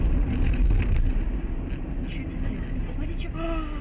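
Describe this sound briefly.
Dashcam audio of driving on a highway. Heavy, low road and engine rumble inside a truck cab.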